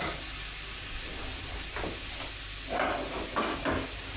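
Chopped onions sizzling gently in olive oil in a frying pan. Several knocks and clatters of pots and pans a few seconds in, as cookware is lifted from a cupboard.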